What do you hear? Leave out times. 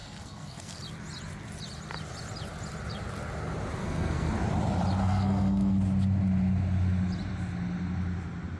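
A car driving past.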